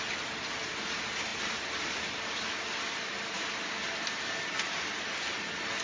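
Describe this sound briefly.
Automatic horizontal hydraulic waste-paper baler running: a steady machine hum with several held tones over dense mechanical noise.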